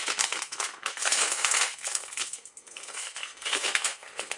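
Crinkly plastic blind-bag wrapper crackling as it is handled and pulled open by hand, loudest in the first two seconds, with another burst a little before the end.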